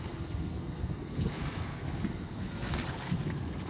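Steady rushing of water and wind, with a few faint sharper sounds over it.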